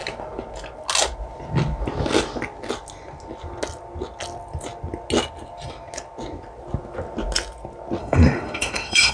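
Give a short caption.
A person chewing and eating, with wet mouth clicks and small crunches at irregular intervals.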